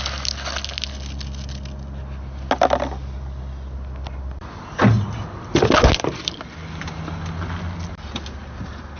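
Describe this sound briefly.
A car tyre rolling over and crushing things on asphalt.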